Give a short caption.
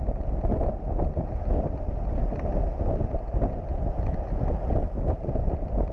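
Wind buffeting the microphone of a motorcycle-mounted camera riding on a flatbed tow truck at highway speed, over the truck's steady road noise.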